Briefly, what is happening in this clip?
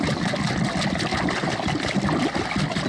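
Water poured from a plastic canister into a plastic basin.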